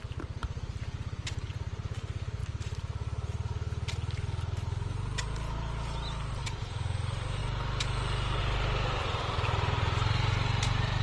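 A motor vehicle running along a road: a steady low engine hum with road noise that grows louder in the second half, and scattered sharp clicks and knocks.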